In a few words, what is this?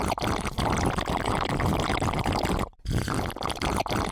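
liquid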